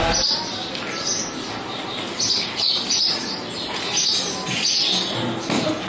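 Small bird chirping, short high calls repeating about every half second over a quiet background. A steady rushing ambience cuts off less than half a second in, and a couple of sharp clicks come near the end.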